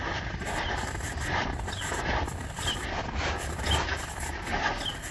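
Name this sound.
footsteps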